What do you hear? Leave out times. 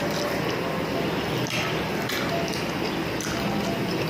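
Close-up eating sounds of a person eating rice and mutton curry by hand: chewing and mixing rice with curry on a plate, with scattered short sharp mouth clicks and smacks.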